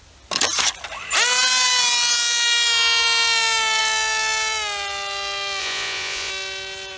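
A sharp snap as the rubber-band launcher releases, then just under a second later the RC plane's motor and propeller spin up into a loud buzzing whine. The whine slowly falls in pitch as the plane flies off, drops a step in pitch about halfway through, and cuts off suddenly near the end.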